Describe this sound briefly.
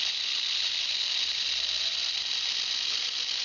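Small gearmotors of a DAGU Mr. Basic robot chassis running, a steady high-pitched whine.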